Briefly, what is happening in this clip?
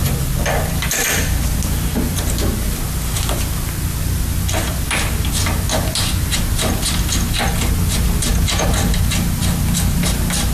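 Proofmeter drive cable nut being threaded by hand onto the tractor's hydraulic pump: a few scattered ticks.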